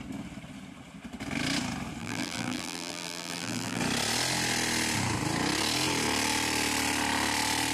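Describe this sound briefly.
ATV engine revving up and down again and again as the quad drives through mud and standing water, with a steady hiss of spray and splashing from the tyres.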